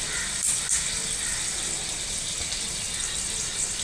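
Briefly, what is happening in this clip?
Mustard seeds popping in hot oil in a kadai.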